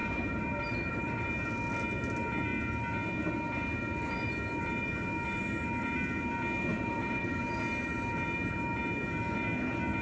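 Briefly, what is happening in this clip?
Double-stack container train rolling past a grade crossing: a steady rumble of the well cars' wheels on the rails. Over it, a steady high ringing that fits the crossing signal's bell, with the gate lowered.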